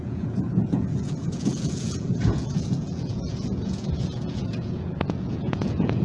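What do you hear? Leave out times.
Inside a Taiwan Railways express carriage as the train pulls into the station: a steady low rumble of wheels on track, with scattered clicks and knocks.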